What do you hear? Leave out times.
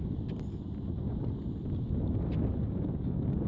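Blue Angels jets passing overhead in formation, a continuous loud jet roar.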